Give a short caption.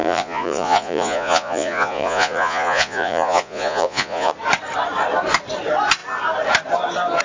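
Background chatter of several voices, with sharp clicks and cracks from a large catla carp being cut against an upright fixed blade.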